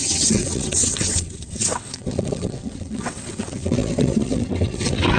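Handling noise from a phone camera being moved about and set down in dry grass: scattered rustling and light clicks. Near the end the sound of a garbage truck on the road grows.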